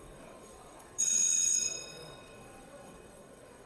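A bell rings once about a second in, a short bright metallic ring that fades out within a second, over a low murmur of voices in a large chamber.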